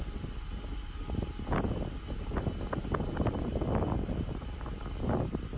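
Wind buffeting the microphone in irregular gusts over a steady low rumble, on the open deck of a moving cruise ship.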